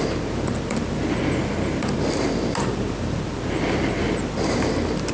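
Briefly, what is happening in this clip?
Scattered clicks and taps of a computer keyboard and mouse in use, a handful of sharp ones spread irregularly.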